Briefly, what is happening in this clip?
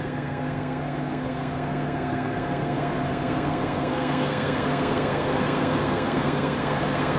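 Massey Ferguson 6465 tractor's diesel engine running steadily, growing louder as it draws near.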